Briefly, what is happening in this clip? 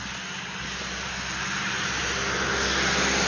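A car approaching on a wet street.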